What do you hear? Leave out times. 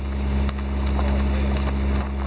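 Hyundai car engine pulling the car along at low speed.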